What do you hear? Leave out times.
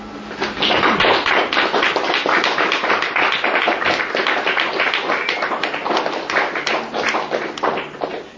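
Pocket cassette recording: steady tape hiss with a faint hum.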